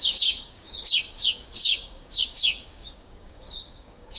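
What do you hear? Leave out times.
Small songbird chirping in quick, high runs of notes.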